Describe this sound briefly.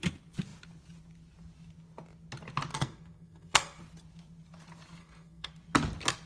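Dyson vacuum run in short spurts over carpet.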